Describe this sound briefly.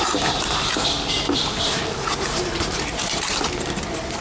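Cardboard box flaps being pulled open and handled: cardboard rustling and scraping, with a few sharp taps.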